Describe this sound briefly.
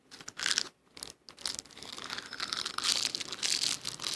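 Freezer frost being bitten and chewed.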